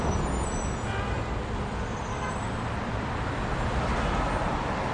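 Steady hum of distant city road traffic. A rush of hiss comes up near the end.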